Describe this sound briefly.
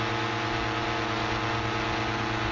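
Paramotor engine and propeller running steadily in flight.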